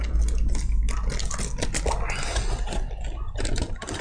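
Small plastic bags of board-game pieces rustling and crinkling as they are handled, with many small clicks of the pieces knocking together inside.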